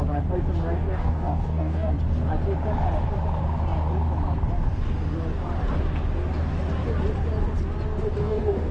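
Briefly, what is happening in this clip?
Pedestrians' voices chatting as they are passed, over a constant low rumble of wind on the microphone.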